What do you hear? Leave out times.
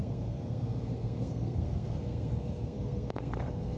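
Steady road and engine drone heard from inside a moving vehicle: a low rumble with a faint hum that slowly rises in pitch.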